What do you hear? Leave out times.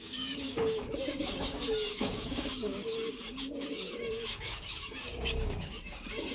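A flock of zebra finches chattering with a dense, continuous stream of short high calls, while doves coo low underneath.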